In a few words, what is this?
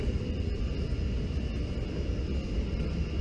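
background rumble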